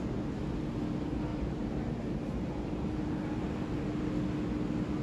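TRA EMU3000 electric intercity train moving along the platform: a steady rumble of wheels and running gear with an unchanging hum.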